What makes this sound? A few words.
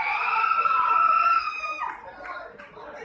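voice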